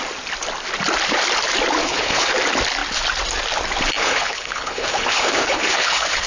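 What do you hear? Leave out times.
Wading in a river: water sloshing and splashing around the legs in uneven surges.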